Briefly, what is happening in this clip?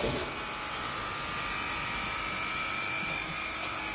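CNC milling machine spindle with a 12 mm end mill running a light marking pass.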